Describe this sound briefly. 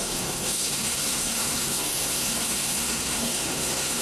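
Okonomiyaki and pork belly slices sizzling on a hot teppan griddle.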